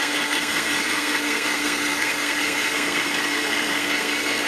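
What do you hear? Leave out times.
Cordless drill running steadily with a worn hole saw grinding into wet glass, a continuous even whine with the bit cutting slowly through the sheet.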